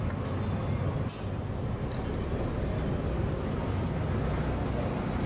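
Steady road traffic, with vehicle engines running close by and a low hum throughout. Two short hisses come about a second and a half and one and a half seconds in.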